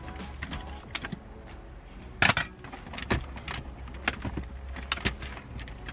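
Car interior console parts and electrical connectors being handled and fitted back into place: a run of irregular clicks and light knocks, the loudest a clatter about two and a half seconds in.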